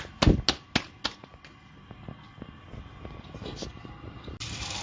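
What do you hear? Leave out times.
Puri deep-frying in hot oil in a steel karahi: a steady sizzle, with sharp clinks of a metal slotted spoon against the pan.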